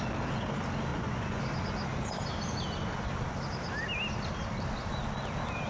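Muffled hoofbeats of a horse trotting on a sand arena under a steady low rumble, while small birds sing several short, high chirping phrases, some sliding in pitch.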